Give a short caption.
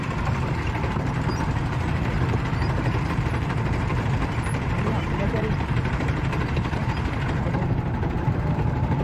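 Several rental go-kart engines idling together on the starting grid, a steady drone, with indistinct voices over it.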